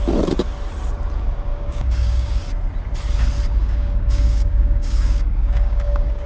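Aerosol spray paint can hissing in short bursts, about six times, the first about a second long and the rest shorter, as lines are sprayed onto a concrete wall. A steady low rumble runs underneath.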